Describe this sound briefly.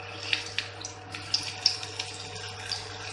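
Batter-coated spinach leaves deep-frying in hot oil in a kadhai: a steady sizzle with frequent sharp crackles and pops.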